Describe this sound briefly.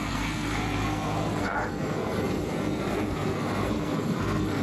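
Preet 6049 tractor's diesel engine running steadily under load while it drives a Massey Ferguson 1840 small square baler picking up straw.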